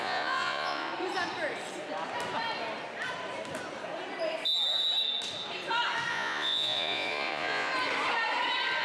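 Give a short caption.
Volleyball match in an echoing gym: the ball being struck and bouncing in sharp thuds amid players' calls and spectators' chatter.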